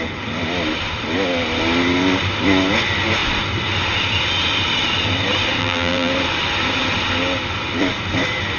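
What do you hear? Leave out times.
KTM 300 XC two-stroke dirt bike engine under hard riding, its pitch rising and falling as the throttle is worked and gears change.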